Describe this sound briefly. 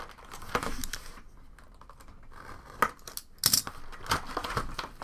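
Cardboard trading-card box being opened: crinkling and crackling of packaging.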